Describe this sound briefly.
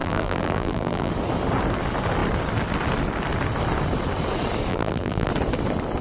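Wind rushing over the microphone of a phone carried on a moving motorcycle, a steady loud rumble with the bike's engine and road noise underneath.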